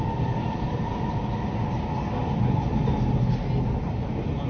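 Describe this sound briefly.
Interior running noise of a Kawasaki Heavy Industries C151 (GTO-VVVF) metro car at speed: steady wheel-on-rail rumble with the car's traction motor drone.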